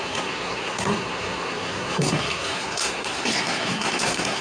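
A handful of faint, short clicks and crackles, roughly one a second, as a thin plastic soda bottle filled with set gelatin is cut open with a utility knife.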